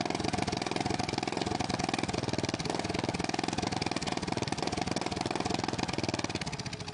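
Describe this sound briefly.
12-horsepower riding lawn mower engine, exhausting through an old truck air horn, started.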